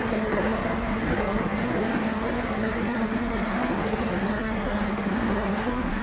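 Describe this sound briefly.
Rubber-tyred Sapporo subway train running at speed through its tunnel, heard from inside the car as a steady, unbroken rumble.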